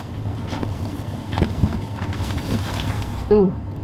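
Steady low hum of shop background, with a few faint knocks and rustles as ripe plantains are sorted by hand in a cardboard box. A woman says "ooh" near the end.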